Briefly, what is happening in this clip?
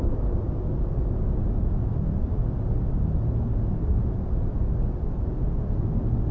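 Steady deep rumbling noise, a dark ambient sound bed.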